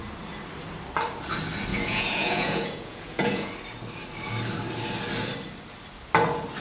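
Steel cleaver blade being sharpened on an oiled fine-grit whetstone: long scraping strokes of the edge across the stone, with a sharp click about a second in, another about three and a half seconds in, and one near the end as the blade meets the stone again.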